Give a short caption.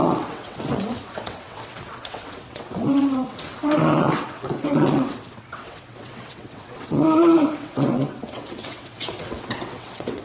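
Puppies play-growling while wrestling over a plush toy: a run of short growls.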